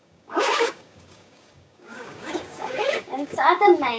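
A zipper on a quilted fabric backpack's front pocket pulled open in one quick stroke about half a second in, followed by more zipping and handling of the bag.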